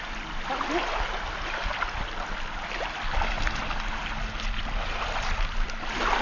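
Steady rushing of flowing river water, with a few faint clicks; a man's voice starts near the end.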